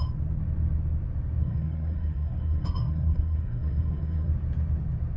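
Steady low drone of the trawler's diesel engine heard in the wheelhouse while under way in rough water, with two brief high-pitched pings, one near the start and one about three seconds in.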